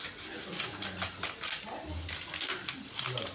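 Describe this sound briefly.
Small metal mesh sieve being shaken and tapped over a bowl to sift baking powder: faint, irregular light taps and clicks with a soft rustle between them.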